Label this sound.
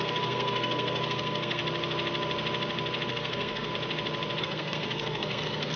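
mechanical hum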